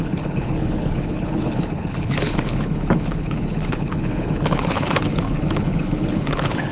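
Boat motor running with a steady low hum, and a few splashes in the second half as a hooked fish thrashes at the surface and a landing net goes into the water.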